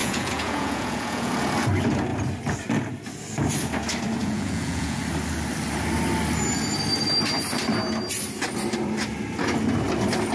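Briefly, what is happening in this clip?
Natural-gas Peterbilt 320 automated side-loader garbage truck running while its hydraulic arm lifts and tips wheelie bins into the hopper.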